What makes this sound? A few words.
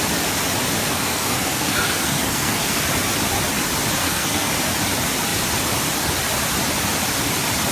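rushing water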